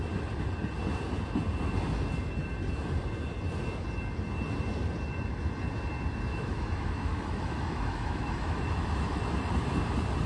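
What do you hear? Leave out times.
Autorack freight cars rolling past: a steady rumble of steel wheels on the rails with faint, regular clicking over the rail joints, and a thin, steady high whine.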